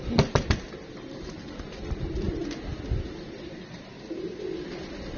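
Domestic pigeons cooing, low soft coos recurring every couple of seconds, with three sharp knocks close together about half a second in.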